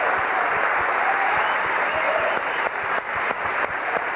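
Studio audience applauding, thinning out to scattered separate claps about three seconds in.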